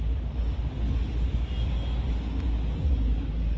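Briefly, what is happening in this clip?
Steady low rumble of nearby road traffic.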